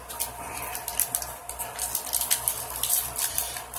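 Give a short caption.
Foil wrapper of a trading-card pack crinkling and tearing as it is pulled open by hand, a busy run of small crackles and clicks.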